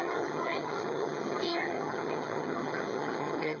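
Steady rush of running water from the aquarium filtration in a room of fish tanks, with a voice near the end.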